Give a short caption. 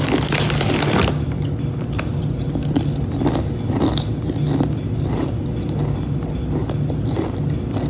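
Doritos tortilla chips being bitten and chewed.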